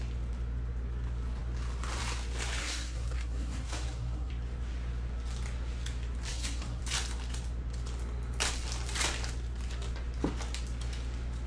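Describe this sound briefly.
Panini Mosaic football card packs being torn open, with wrapper foil crinkling and cards rustling as they are handled, in many short scratchy sounds over a steady low hum.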